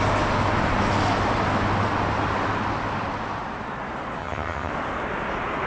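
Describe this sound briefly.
Jet airliner engine roar on approach to land.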